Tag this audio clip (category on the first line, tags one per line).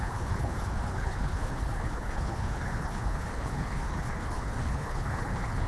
Soundscapes > Nature
soundscape
natural-soundscape
raspberry-pi
phenological-recording
meadow
alice-holt-forest
nature
field-recording